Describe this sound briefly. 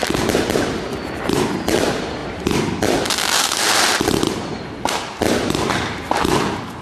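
Vuurwerkmania Tournament Box firework battery firing, a rapid run of launch thumps and bursts with crackling stars, shot after shot with only brief gaps.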